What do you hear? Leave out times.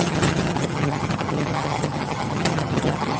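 Express train's wheels clattering over the rail joints at running speed, a quick run of sharp clicks over a steady rush of rolling noise, with wind buffeting the microphone.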